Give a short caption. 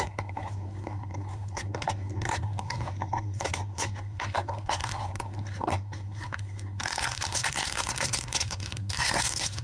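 Clicks and taps from a cardboard snack box being handled and opened.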